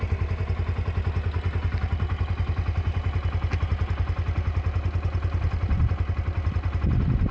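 Yamaha YBR125's single-cylinder four-stroke engine idling steadily, a fast even run of low pulses. Near the end some louder low rumbles break in over it.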